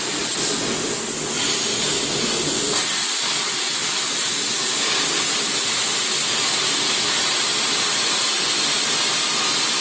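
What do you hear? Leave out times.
Plasma cutter hissing steadily as its arc cuts through steel plate.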